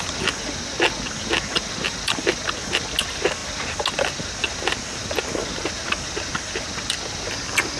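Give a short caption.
A person eating close to the microphone: chewing and lip-smacking.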